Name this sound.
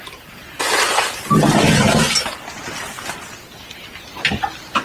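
tarp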